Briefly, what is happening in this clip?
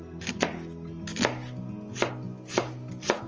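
Chef's knife chopping a red onion on a cutting board.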